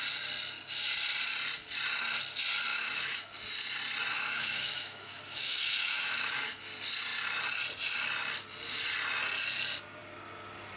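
A hand-held turning chisel cutting an oak spindle spinning on a lathe: a rough, hissing scrape as shavings peel off. It comes in strokes of about a second with short breaks between them and stops about nine and a half seconds in, leaving a low hum.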